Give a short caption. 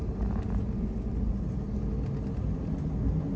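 Airbus A321neo's CFM LEAP-1A turbofan engines heard from inside the cabin, running at taxi power: a steady hum over a low rumble.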